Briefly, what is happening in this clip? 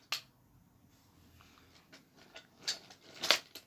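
Irregular soft clicks and rustles of wooden toy trains and wooden track being handled and pushed about on carpet.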